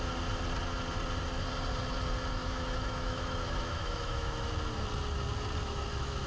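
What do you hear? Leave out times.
Sea-Doo jet ski's two-stroke Rotax twin-cylinder engine running under way.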